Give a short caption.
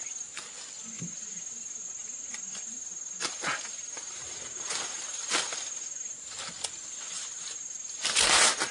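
Crickets or other insects chirring steadily at a high pitch, with scattered sharp clicks and knocks.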